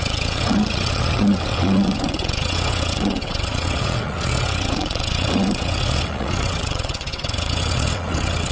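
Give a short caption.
Farm tractor's diesel engine running while pulling a loaded trolley over dirt.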